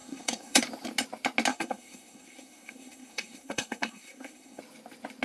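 Wooden spoon scraping and knocking against a stainless steel saucepan as flour is stirred into butter and oil to cook a roux, in quiet irregular clicks and scrapes, thicker in the first two seconds and again near the end.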